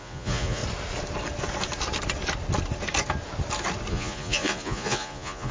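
Small fire of dead sage twigs burning in a folding wood stove, crackling with irregular sharp pops, one louder pop near the end.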